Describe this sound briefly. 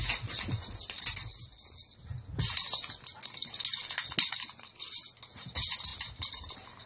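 A freshly bathed small dog scampering around a carpeted room and playing with a ball: irregular soft thumps of running paws and movement, with many quick clicks and scrapes.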